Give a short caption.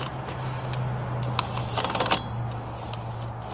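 Scattered light metallic clinks and rattles of a socket working on the 36 mm axle nut of a Jeep Cherokee XJ front axle hub.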